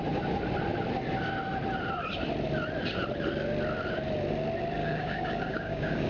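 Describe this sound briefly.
Go-kart heard from on board, running hard around the track: a steady high whine that drops in pitch through each corner and climbs again on the straights, over loud rushing noise, with short tyre squeals now and then.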